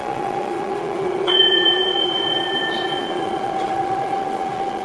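Inside an electric train's driver's cab, a steady whine from the running train, sinking slightly in pitch. About one and a half seconds in, a single bell-like chime sounds and fades away over about two seconds.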